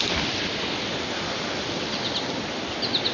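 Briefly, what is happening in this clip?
Open-air ambience of wind and lapping water, steady throughout.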